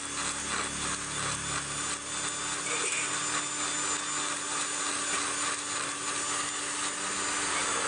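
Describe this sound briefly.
Sujata electric mixer-grinder running steadily at full speed, blending pomegranate seeds and fruit into juice, with a high whirring hum.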